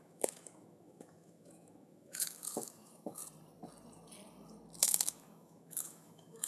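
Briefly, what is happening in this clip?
A puffed rice cake being bitten and chewed: a string of sharp, irregular crunches close to the microphone.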